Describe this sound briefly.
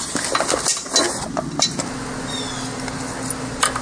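Clinks and clicks of keys and switches as a motorcycle's ignition is switched on. A loud click follows.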